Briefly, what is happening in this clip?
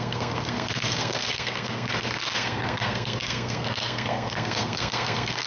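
Protective paper being peeled off a splash guard, with continuous irregular crackling and crinkling as it comes away from the panel.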